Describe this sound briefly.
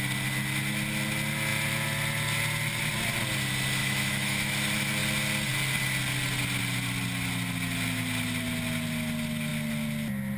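A vehicle engine running hard at highway speed.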